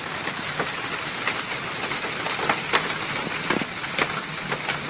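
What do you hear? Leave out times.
Steady rain pattering on a translucent plastic roof.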